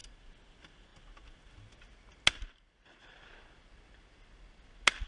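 Two shotgun shots about two and a half seconds apart, each a single sharp crack and by far the loudest thing.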